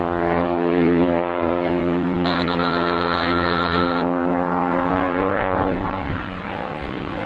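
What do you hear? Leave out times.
Pitts Special aerobatic biplane's piston engine and propeller at full power.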